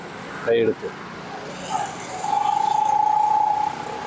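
Street traffic noise, with a vehicle horn held as one steady tone for about two and a half seconds in the second half.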